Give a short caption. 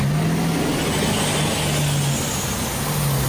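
Street traffic: cars driving past with steady engine and tyre noise, engines speeding up now and then.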